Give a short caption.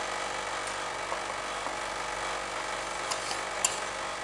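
Ice cream roll machine's refrigeration unit humming steadily under the cold plate, with metal spatulas scraping and clinking on the frozen steel plate several times.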